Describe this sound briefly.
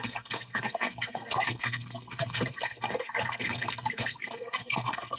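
Two small tabletop fountains splashing: water jets falling back into plastic tubs of water in a continuous, irregular patter. A low steady hum sits beneath.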